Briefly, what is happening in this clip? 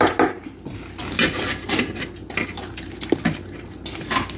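Metal chopsticks clicking and scraping against a dish at irregular intervals, with a child chewing food between the clicks.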